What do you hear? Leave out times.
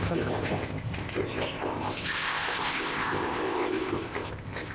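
Piglets eating soaked bran mash from a trough: busy wet slurping and chomping.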